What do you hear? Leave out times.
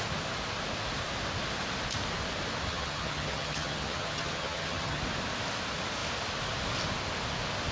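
Stinging nettles being picked with metal tongs: a steady rustling of leaves and stems, with about five short sharp clicks spread through.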